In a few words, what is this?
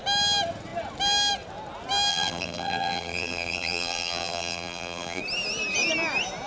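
horn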